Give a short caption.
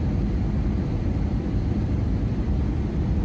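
Cabin noise of an Airbus A320 in flight, heard from a window seat over the wing: a deep, steady rumble of airflow and the jet engines, with a faint whine above it.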